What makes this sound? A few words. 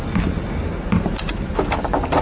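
footsteps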